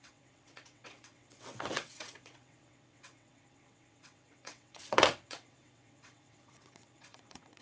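Camera handling noise: scattered small clicks and knocks, with two louder scuffs, a longer one about two seconds in and a shorter, sharper one just after five seconds.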